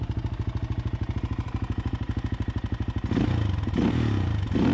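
KFX400/LTZ400 quad's 400 cc single-cylinder four-stroke idling, warmed up, through a newly fitted Yoshimura slip-on exhaust with the spark arrestor still in. In the last two seconds it is revved in three quick blips. It is not that loud.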